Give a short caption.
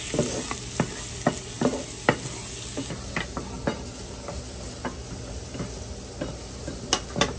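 Minced garlic sizzling in hot oil in a frying pan while two wooden spatulas stir and scrape it, with sharp knocks now and then as they strike the pan.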